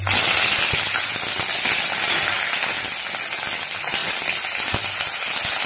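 Green chillies and curry leaves hitting hot oil in a kadai, sizzling loudly with fine crackling that starts suddenly a moment in and keeps up steadily while a spoon stirs them.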